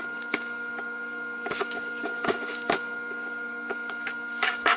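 Scattered light clicks and scrapes of a plastic ruler and marker being handled and drawn across fabric on a wooden tabletop, growing denser near the end, over a steady faint hum.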